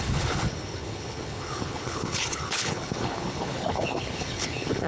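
Outdoor ambience: scattered rustles and clicks, the sharpest a pair about two and a half seconds in, and a few short bird chirps about four seconds in, over a faint, high, evenly pulsing insect buzz.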